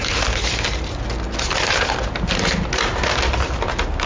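A folded sheet of paper being opened out and handled, crinkling in a few quick crackles around two and three seconds in, the sharpest about three seconds in.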